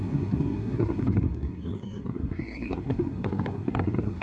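Fireworks going off: a quick run of bangs and crackling cracks starting about a second in, with a short wavering whistle near the middle.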